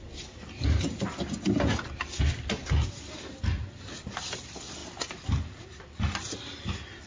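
Belt-drive pulleys of a Chevy Cruze 1.4 turbo engine turned by a gloved hand with the serpentine belt off: a series of short, irregular rubbing and knocking sounds, with no steady whine or grinding. The pulley bearings are being checked for noise, and they sound okay.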